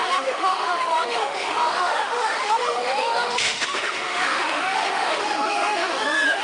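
Crowd of people chattering, with a single sharp distant shot about three seconds in.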